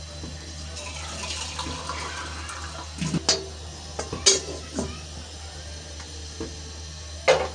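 Wooden spoon stirring a thin, watery liver curry in a pot, with water sloshing and several sharp knocks of the spoon and the lid against the pot, the last a lid set down near the end.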